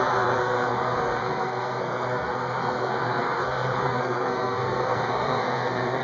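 Turbo Ace Matrix quadcopter's electric motors and propellers buzzing steadily as it hovers low over the ground.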